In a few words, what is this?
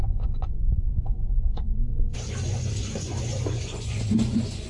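ceramic pieces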